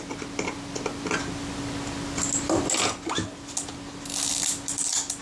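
Small metallic clicks and scrapes of a screwdriver tightening tiny screws on a metal camera body, then the body being handled and turned over, with two busier clusters of clicks about two and a half and four and a half seconds in. A faint steady hum sits underneath.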